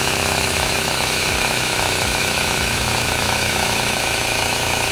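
A model flame licker (vacuum) engine running at speed: its piston, valve and flywheel make a rapid, even mechanical clatter that holds steady throughout.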